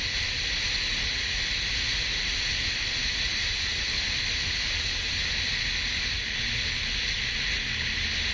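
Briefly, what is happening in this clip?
Porsche 968's four-cylinder engine running at a steady cruise, under a heavy, even rush of wind and road noise.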